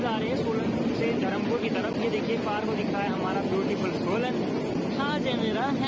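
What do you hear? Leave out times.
Narrow-gauge toy train running, a steady rumble heard from inside the carriage, with passengers' voices chattering over it.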